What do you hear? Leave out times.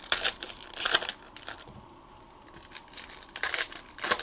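Packaging on a box of Panini trading cards being torn open and crinkled by hand: a faint, irregular run of short scratchy rips and crinkles, on and off.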